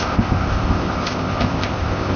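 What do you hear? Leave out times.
Steady low room hum and hiss.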